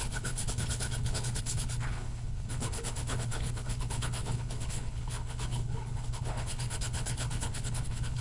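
Rapid back-and-forth coloring strokes on paper, a fast scratchy scribble as an area of the drawing is filled in, over a steady low hum.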